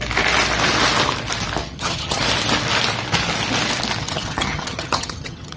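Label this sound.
plastic bag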